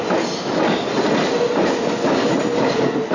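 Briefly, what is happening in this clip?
JR West 223 series electric multiple unit running slowly over depot pointwork.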